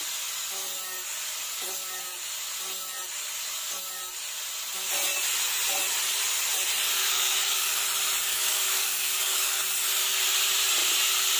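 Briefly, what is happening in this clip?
Electric angle grinder running with a steady motor whine as its disc grinds and shapes a piece of orange PVC pipe.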